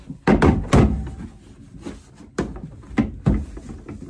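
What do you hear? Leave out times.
Irregular knocks and thumps of items being handled and set down on a stainless steel work counter, mixed with rubbing as the counter and equipment are wiped down.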